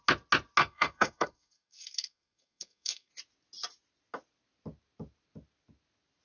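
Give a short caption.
Wood knocking on a wooden tabletop while a thin stick is split into kindling by hand.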